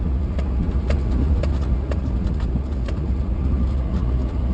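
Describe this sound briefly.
Vehicle driving up a gravel road, heard from inside the cab: a steady low rumble of engine and tyres on gravel, with a few sharp clicks and knocks along the way.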